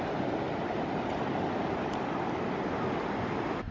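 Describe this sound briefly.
River water rushing over a rocky bed, a steady, fairly loud noise.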